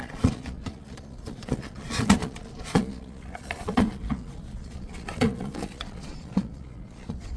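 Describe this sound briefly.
Irregular clicks, taps and rattles of hand tools and screws as the mini split's DC fan motor driver board is unscrewed and unmounted.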